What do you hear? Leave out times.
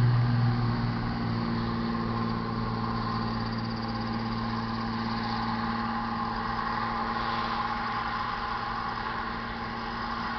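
Steady engine hum.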